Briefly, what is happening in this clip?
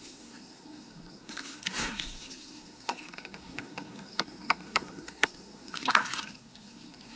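Water dripping and trickling.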